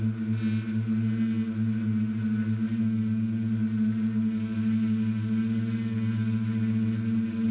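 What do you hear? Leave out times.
Quadcopter's electric motors and propellers humming steadily while it hovers, heard close from its onboard camera.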